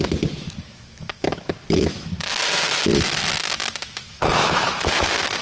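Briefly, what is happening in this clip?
World Class Double Bubble 500g multi-shot firework cake firing a rapid, continuous string of shots.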